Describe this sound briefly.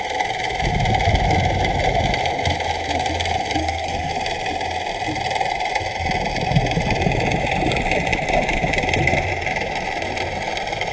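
Underwater sound picked up through a diving camera's housing: a steady, muffled mechanical drone like a distant motor.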